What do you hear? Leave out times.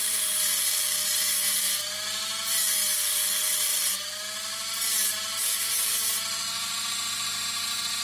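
Dremel rotary tool spinning a cut-off disc against the plastic buffer beam of a model wagon. The motor's whine dips in pitch each time the disc bites, with a hiss of grinding plastic that comes and goes as the work touches the disc.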